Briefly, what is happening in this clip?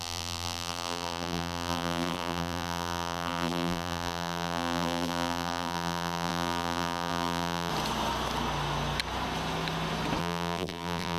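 2000 Buick LeSabre's 3.8-litre V6, flooded, cranked with the accelerator held to the floor to clear it.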